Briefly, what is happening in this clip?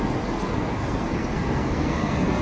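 Steady road traffic noise, heaviest in the low end, slowly growing a little louder.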